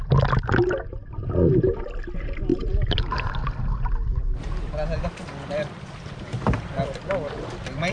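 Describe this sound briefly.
Muffled, rumbling sound of a camera's microphone underwater in shallow water, with irregular knocks and thumps as the net and the men move nearby.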